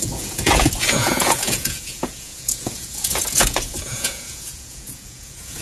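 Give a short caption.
Plastic clicks and rustling of wires as electrical connectors on a car's dashboard wiring harness are handled and unplugged.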